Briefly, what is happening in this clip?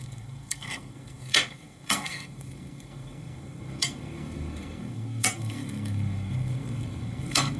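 Metal spoon clinking against ceramic plates and serving dishes as rice and food are dished out.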